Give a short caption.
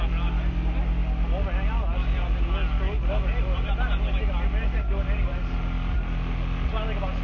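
Car audio subwoofers playing deep bass during an SPL competition run, heard from outside the vehicle.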